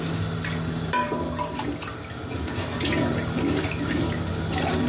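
Thin nihari gravy sloshing and splashing as a wooden spoon stirs it in a metal cooking pot, with a sharp knock and short ring about a second in. A steady low hum runs underneath.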